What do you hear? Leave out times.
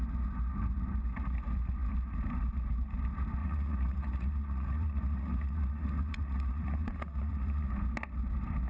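Steady rumble of wind on a bike-mounted action camera's microphone mixed with mountain bike tyres rolling over a wet path, with a few sharp clicks from bumps.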